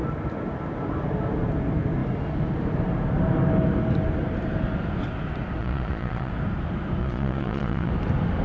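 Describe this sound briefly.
Boeing 737-300's CFM56-3 turbofan engines running at low taxi thrust while the jet lines up on the runway.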